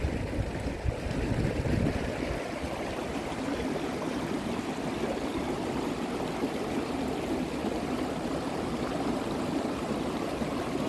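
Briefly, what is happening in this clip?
Shallow creek rapids rushing steadily over rocks.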